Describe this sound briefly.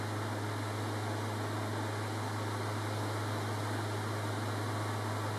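Metal lathe running steadily with a strong low hum while a twist drill bores into a nylon bar spinning in the four-jaw chuck.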